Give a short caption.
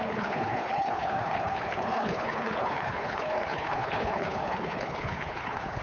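Large audience applauding: a steady wash of clapping with voices mixed in.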